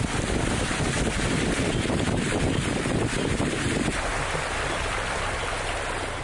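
Vehicle driving along a flooded road: a steady rushing of tyres through water, with wind noise. The lower part of the rush eases about four seconds in.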